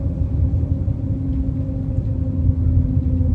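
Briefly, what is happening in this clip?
Shanghai Maglev (Transrapid) train heard from inside the cabin while riding: a low rumble with a steady hum that drifts slowly lower in pitch.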